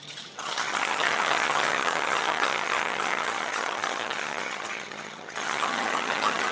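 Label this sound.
applause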